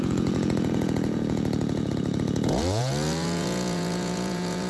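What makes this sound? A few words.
brush cutter engine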